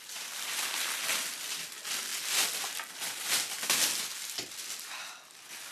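Clear plastic bag crinkling and rustling as it is pulled off a sewing machine, an uneven run of crackles that eases off near the end.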